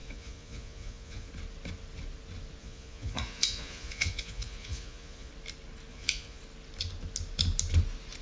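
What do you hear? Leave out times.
Scattered light clicks and taps of a hex driver and small metal screws and parts as an aluminium RC car chassis is assembled, the shocks being screwed on.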